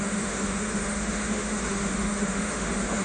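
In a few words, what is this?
honeybees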